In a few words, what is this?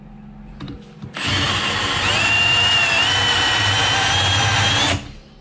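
electric drill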